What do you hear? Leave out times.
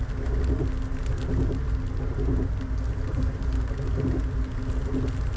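Inside an Amtrak passenger train running at speed.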